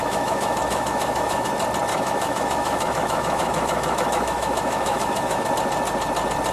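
Brother Innov-is NV1300 computerized sewing machine running steadily at speed, a constant motor whine under a rapid, even clatter of needle strokes, as it sews an enlarged decorative stitch with sideways multi-directional feed.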